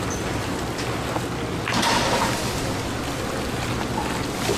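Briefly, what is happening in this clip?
Food-stall kitchen sounds: a steady machine hum and a faint hiss.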